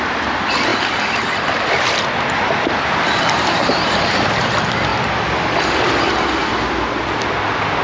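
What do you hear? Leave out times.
Steady highway traffic noise.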